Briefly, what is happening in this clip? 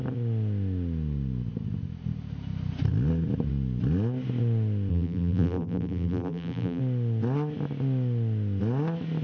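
2006 Mini Cooper's four-cylinder engine being revved through catless Megan Racing headers and cat-back exhaust.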